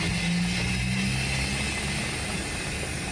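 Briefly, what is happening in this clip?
0 gauge model steam locomotives running on the layout.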